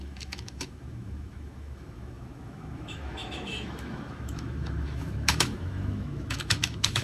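Scattered computer keyboard clicks, a couple about half a second in and a quick run of several near the end, over a low steady rumble.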